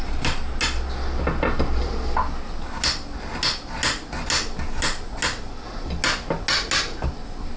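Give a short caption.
Kitchen knife chopping garlic cloves directly on a granite countertop.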